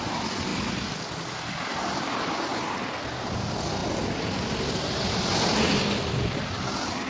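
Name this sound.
highway traffic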